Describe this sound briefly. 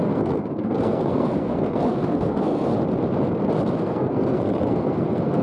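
Wind buffeting the microphone: a steady low rumbling noise.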